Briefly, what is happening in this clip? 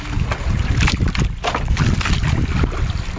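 Fishing net being hauled in by hand over the side of a boat, with irregular knocks and splashes over a steady low rumble.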